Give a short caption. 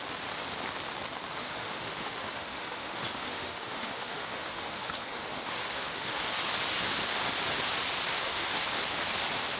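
Heavy rain pelting a tent's fabric, a steady dense patter.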